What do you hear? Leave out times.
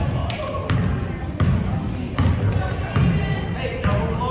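A basketball dribbled on a hardwood gym floor.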